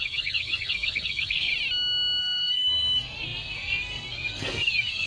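SuperInk wireless bike alarm set off by a knock to the bike, its siren loud and cycling through patterns: a fast warble, then a steady multi-tone blare about one and a half seconds in, then repeated rising sweeps. A brief knock about four and a half seconds in.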